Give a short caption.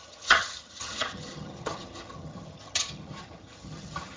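Kitchen knife cutting an onion on a plastic cutting board.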